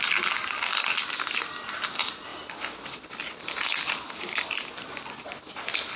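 Fibrous mango seed husk being pried open and torn apart by hand, crackling and tearing in several spells, loudest about three and a half seconds in.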